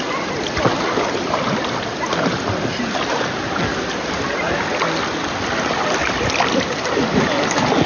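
Water splashing and lapping against inflatable river tubes as the riders kick their feet to move along, an even wash of small splashes and drips.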